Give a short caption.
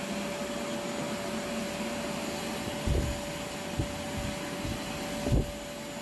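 WAP GTW 10 wet-and-dry vacuum cleaner (1400 W) running steadily, a constant whine over its rushing air.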